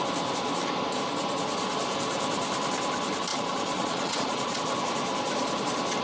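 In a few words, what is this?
toothbrush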